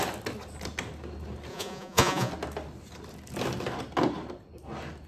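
Steel double-row timing chain rattling and clinking in several short bursts as it is handled and fitted into a chain riveting tool, with one sharp click about two seconds in.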